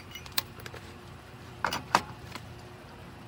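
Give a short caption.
Scattered metallic clicks and clanks as a hydraulic floor jack is pumped and lug nuts are turned with a four-way cross lug wrench.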